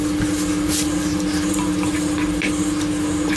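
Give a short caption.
Wooden spatula stirring cottage cheese in hot milk in a saucepan, with soft squishing and a few light taps against the pot. A faint steady hum runs underneath.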